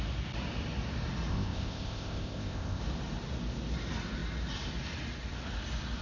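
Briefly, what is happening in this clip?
Recorded roar of a Saturn V rocket launch played loud through a theater's speakers: a deep, steady rumble with a rushing hiss above it.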